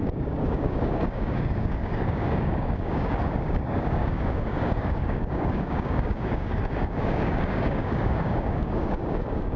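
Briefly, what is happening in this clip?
Wind buffeting the microphone of an action camera as a skier runs downhill on packed snow, with the rush of the skis over the snow.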